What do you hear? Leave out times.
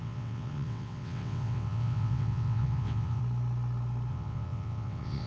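JCB 3DX Eco backhoe loader's four-cylinder diesel engine running under load as the machine pushes brush with its front bucket, a steady low drone.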